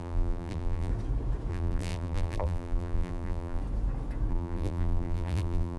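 A hen shifting in a straw nest: scattered light clicks and rustles over a steady low rumble, with one brief chirp about two and a half seconds in.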